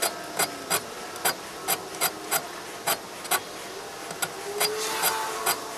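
Hand file cutting into the end of a small steel bar, shaping a touchmark stamp's design: short, crisp strokes about two to three a second, with a brief pause a little past halfway.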